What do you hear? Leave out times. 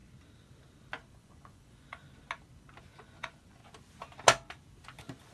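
Plastic blaster shell halves being pressed and fitted together by hand: a run of irregular sharp clicks and taps.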